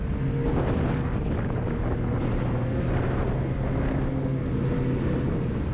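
Snowmobile engine running at a steady cruising speed, heard from on board the moving sled, with wind rushing over the microphone.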